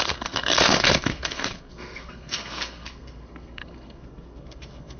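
Foil trading-card pack wrapper torn open and crinkled by hand, loud crackling for about the first second and a half. This is followed by fainter rustling of the cards being slid out of the opened wrapper.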